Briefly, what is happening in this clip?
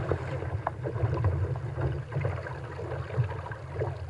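Surfski running downwind through choppy sea: water rushing and splashing against the hull and paddle blades in uneven surges, with wind buffeting the deck-mounted camera.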